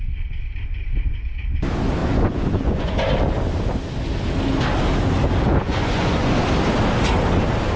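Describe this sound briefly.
Wind buffeting the microphone over the low rumble of a fishing boat under way and the rush of sea water along its hull.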